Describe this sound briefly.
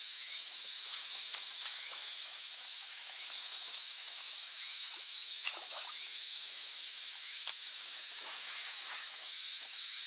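Steady high-pitched drone of summer insects.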